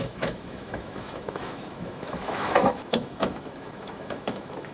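Screwdriver tightening the screws of a plastic drain saddle on a sink drain pipe: scattered clicks and knocks of tool and plastic, with a louder scrape and a sharp click about three seconds in.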